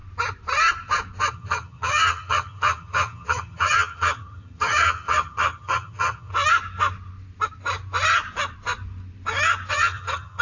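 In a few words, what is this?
goose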